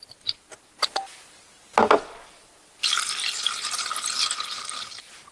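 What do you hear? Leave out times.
Small metal screws, nuts and washers dropped one at a time into a stainless steel bowl and a glass tumbler, each landing with a short sharp clink, dozens of them in an uneven rhythm.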